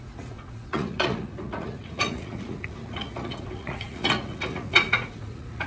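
Aluminum pipe wrenches clicking and knocking against the brass union and fittings of a backflow preventer as a second wrench is set on to hold back: a scattered series of short metallic clicks and knocks.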